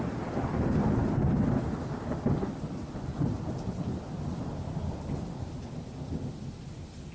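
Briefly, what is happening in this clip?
Thunder.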